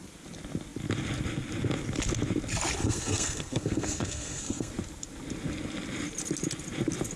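Irregular knocks and clatter aboard a fishing boat over a steady low rumble.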